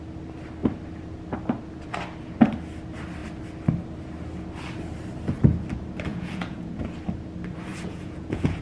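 Paperback books handled on a wooden table: pages turned and riffled, fingertips tapping and sliding on the covers, and books set down on a stack, giving a scattering of soft taps and brief page rustles.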